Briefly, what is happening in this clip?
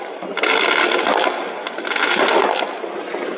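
Aerial fireworks going off.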